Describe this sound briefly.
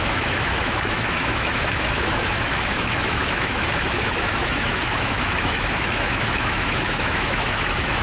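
Heavy mountain stream flowing in a steady, unbroken rush of water.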